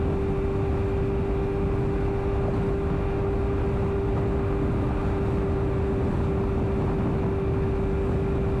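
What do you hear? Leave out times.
BMW S1000RR's inline-four engine running at a steady cruising speed, one unchanging engine tone under heavy wind rush on the microphone.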